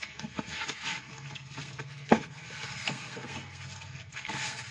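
Cardboard box flaps and polystyrene foam packing being handled and pulled open, with a sharp knock about two seconds in and a low steady hum underneath from then on.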